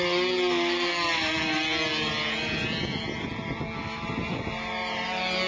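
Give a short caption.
A control-line model airplane's small engine running flat out as the plane circles the pilot.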